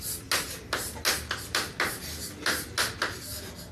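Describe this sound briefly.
Chalk writing on a chalkboard.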